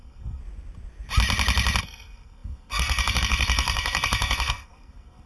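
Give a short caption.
Airsoft gun firing two rapid full-auto bursts.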